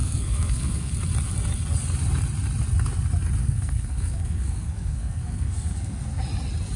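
Wind buffeting the microphone: a heavy, uneven low rumble over a steady hiss.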